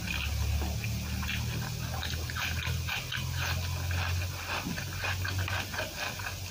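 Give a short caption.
Close-up chewing of a mouthful of rice with crunchy bits, a stream of small, sharp crunches. A steady low hum runs underneath.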